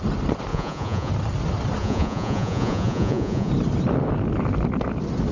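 Wind rushing and buffeting across the camera microphone in a steady, loud noise, with a couple of faint knocks.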